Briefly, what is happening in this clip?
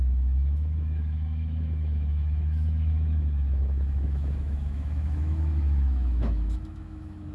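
Heavy diesel engine of earth-moving machinery running under changing load.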